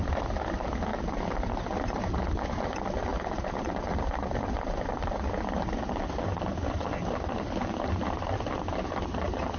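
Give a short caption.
Wind rushing and buffeting over the microphone of a car moving at speed, steady and loud, with a low rumble underneath.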